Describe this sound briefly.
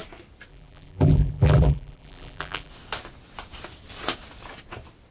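Desk handling sounds.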